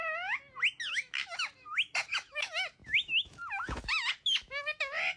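Indian ringneck parakeet giving a rapid run of short squeaky chirps and chatter that glide up and down in pitch, with a brief hissing burst about three and a half seconds in.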